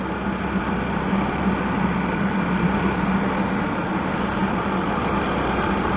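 Yamaha SZ motorcycle's single-cylinder engine running steadily under way, under a constant rush of wind and road noise with a steady low hum.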